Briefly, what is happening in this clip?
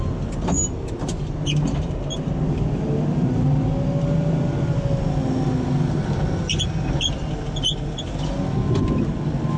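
Tractor engine running steadily, with scattered clicks and knocks.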